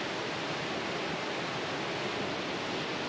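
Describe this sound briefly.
Mountain river rapids and waterfall close by.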